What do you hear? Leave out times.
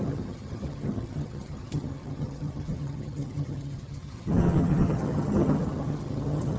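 Thunderstorm.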